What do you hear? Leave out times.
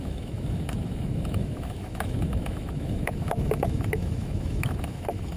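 Riding a road bicycle: wind rumbling on the microphone over a steady road rumble.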